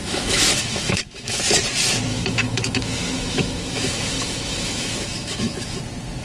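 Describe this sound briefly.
Plastic car interior trim panels being handled and refitted: scattered clicks, knocks and rustling as panels are pressed and clipped back into place and screws are driven into the steering column cover.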